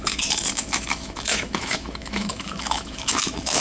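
Tortilla chips dipped in queso being bitten and chewed: a run of irregular crisp crunches, with clusters in the first second and again near the end.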